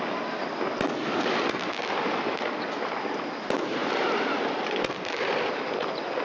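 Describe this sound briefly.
Fireworks display: aerial shells bursting with repeated sharp bangs over dense crackling.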